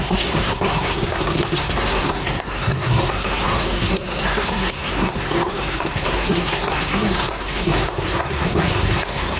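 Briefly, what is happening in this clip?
Steady rushing of running water, with the scrape and clack of a plastic spoon stirring stiff dough in a stainless steel bowl.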